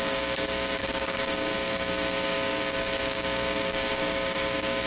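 VLF natural radio from a loop-antenna receiver: a crackle of sferics, the clicks of radio impulses from distant lightning, with a cluster of them about a second in. About half a second in comes one tweek, a short falling whistle. It all sits over a steady mains hum.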